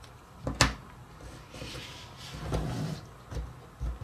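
Jigsaw puzzle pieces being handled on a tabletop: one sharp click a little under a second in, then soft rustling and sliding, and a few light taps near the end.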